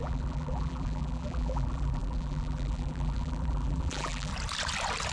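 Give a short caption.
Stream water gurgling, with a low rumble and scattered short rising bubbly chirps.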